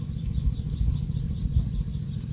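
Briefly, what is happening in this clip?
Wind rumbling on the microphone.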